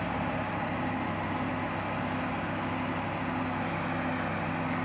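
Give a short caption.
2010 Camaro's twin-turbo LLT V6 idling steadily: a constant hum with a low tone that comes and goes regularly.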